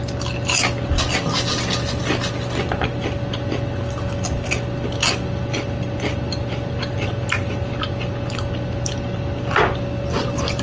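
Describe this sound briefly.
Popcorn being chewed and crunched, with a hand rummaging through the popped kernels in a ceramic bowl in a few short rustling spells. A faint steady hum runs underneath.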